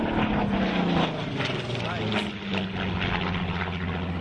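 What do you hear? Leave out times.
Small single-engine propeller plane flying low overhead, its engine and propeller giving a steady drone.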